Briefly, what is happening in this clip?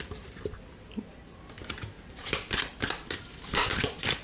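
Tarot cards being shuffled by hand.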